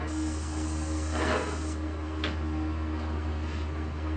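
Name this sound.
paint sprayer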